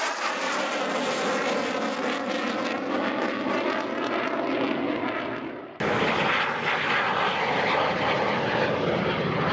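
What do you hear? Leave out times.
Military aircraft flying past one after another, with abrupt changes between them.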